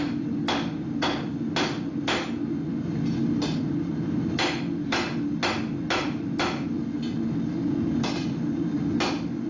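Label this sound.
hammer on anvil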